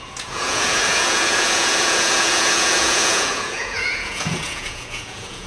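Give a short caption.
Two long hissing sprays of a continuous-mist water spray bottle wetting the hair.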